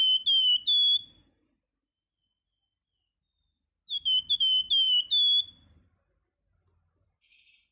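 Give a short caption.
Caged flamboyan songbird singing.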